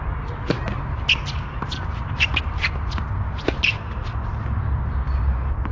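Tennis racquets striking the ball: a serve about half a second in and a groundstroke about three and a half seconds in, each a sharp pop, the second the louder. Short high squeaks come between them over a steady low rumble.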